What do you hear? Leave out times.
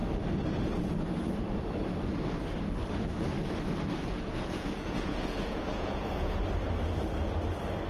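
Interior noise of a TTC Bombardier T1 subway car running through a tunnel: a steady rumble and rush of wheels on rail, heard from inside the car.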